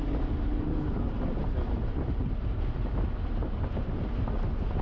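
In-cabin noise of an Audi S5 with a six-speed manual driven hard on track: engine drone and a heavy low rumble of road and wind noise, with wind on the microphone. A steady engine note drops away about a second in.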